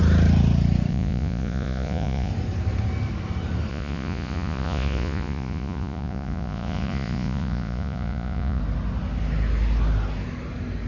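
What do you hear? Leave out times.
Road traffic heard from a moving vehicle: a steady low engine rumble.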